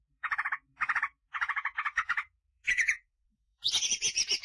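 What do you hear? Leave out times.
Female greater green leafbird calling.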